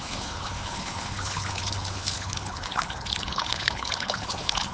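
Pond water pouring and dripping out of a mesh dip net as it is lifted from the water with a load of weeds, turning into a patter of small drips in the second half.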